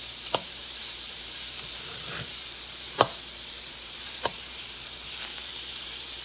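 Shrimp sizzling in a stainless steel pan, a steady frying hiss, while a spatula stirs them and knocks sharply against the pan a few times, loudest about three seconds in.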